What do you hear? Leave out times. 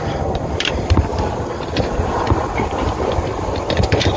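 Metal climbing hardware and tools clinking and jingling, with irregular clicks and small clanks as gear is handled.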